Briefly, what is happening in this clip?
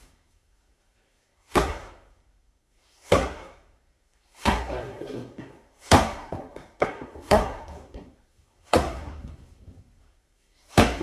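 Axe strikes chopping into a log underfoot in an underhand chop.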